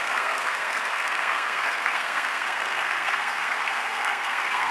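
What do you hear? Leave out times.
Large audience applauding steadily, starting right away and holding throughout.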